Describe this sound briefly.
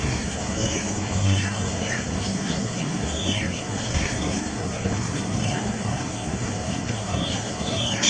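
Small birds chirping, many short quick chirps that come thick and fast.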